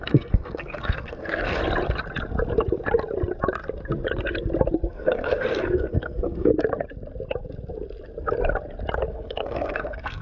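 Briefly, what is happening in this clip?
Underwater water noise around a submerged camera as a diver swims: rushing and gurgling water.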